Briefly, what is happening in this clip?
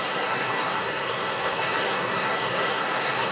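Diesel freight locomotive's air horn sounding the grade-crossing signal as the train approaches.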